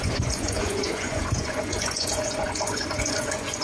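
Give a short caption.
Water trickling and dripping in a large clay basin, with scattered small clicks and ticks.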